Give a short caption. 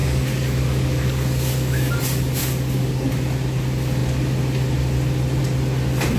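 Steady low mechanical hum of kitchen and cooling equipment.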